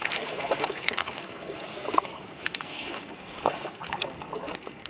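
Shallow water splashing and lapping against the rocks, with many small irregular splashes and clicks as a small hooked zander is grabbed by hand and lifted out of the water.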